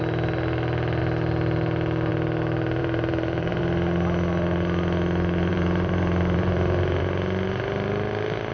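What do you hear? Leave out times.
Diesel pickup truck's engine pulling a weight-transfer sled.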